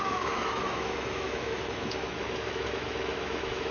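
Wood lathe coasting down after being switched off: a whine falling in pitch over the first second or so and a high whine fading out about two seconds in, over a steady machine hum.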